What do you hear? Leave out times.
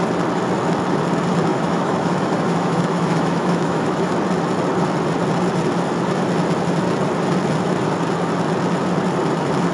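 Steady cabin noise of a jet airliner in cruise, heard from a window seat: an unbroken rush of engine and airflow noise with a low hum underneath.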